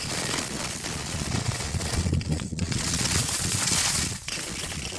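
Skis scraping and chattering over hard-packed snow on a downhill run, with wind buffeting the microphone; the noise eases briefly twice.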